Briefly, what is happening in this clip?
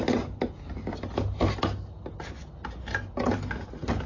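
PVC-sheathed three-core-and-earth cable being pushed and pulled through plastic dry-lining back boxes: rubbing and scraping with irregular clicks and knocks.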